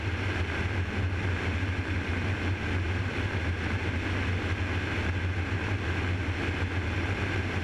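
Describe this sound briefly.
Helicopter in flight, heard from a camera fixed to its outside: a loud, steady drone of rotor and engine with a low hum underneath, unchanging throughout.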